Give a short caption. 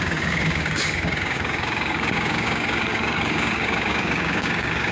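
Engines of a tractor-drawn herbicide spraying rig running steadily, with a water pump driving the spray hose. The engine note shifts a couple of times, and there are a few sharp clicks.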